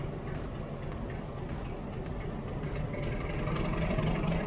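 YDM4 metre-gauge diesel locomotive's ALCO six-cylinder engine running with a low rumble, growing louder about three seconds in as it revs up.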